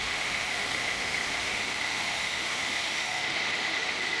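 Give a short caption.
Sawmill band saw running steadily with a high whine.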